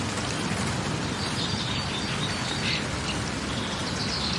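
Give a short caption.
Nature ambience.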